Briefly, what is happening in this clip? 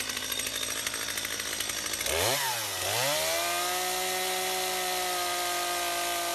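Stihl two-stroke chainsaw running and revving.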